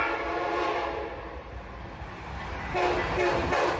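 Amtrak Acela Express power car's air horn sounding as the train approaches: a long blast that fades about a second in, then three short toots near the end. The train's rumble runs underneath.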